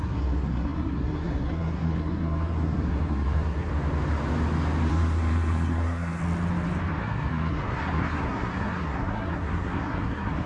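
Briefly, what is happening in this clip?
Road traffic on a city avenue: cars and trucks driving past with a steady mix of engine hum and tyre noise.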